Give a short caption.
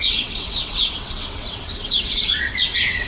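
Morning chorus of many small birds singing and chirping over one another without pause, with a steady high-pitched tone running beneath the calls and a faint low rumble.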